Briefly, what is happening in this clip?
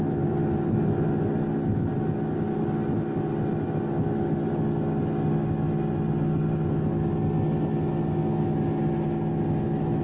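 Outboard motor of a fishing boat running at a steady cruising speed, one unchanging engine tone, with the rush of wind and water as the boat planes across the lake.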